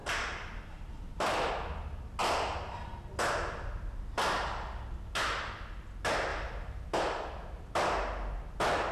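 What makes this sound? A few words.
beats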